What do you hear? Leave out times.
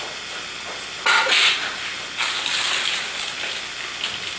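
Several sharp knocks.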